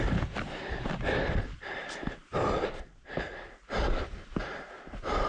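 A person breathing hard in loud, separate breaths.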